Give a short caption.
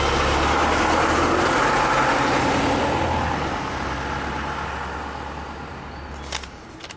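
Outdoor street noise.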